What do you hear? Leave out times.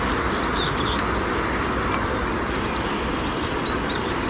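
Many small birds chirping and twittering over a steady low outdoor rumble.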